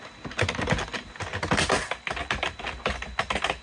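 Typing on a computer keyboard: an irregular run of quick key clicks as a ping command is entered into a terminal.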